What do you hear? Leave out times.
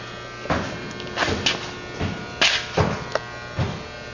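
Steady electrical hum made of many steady tones.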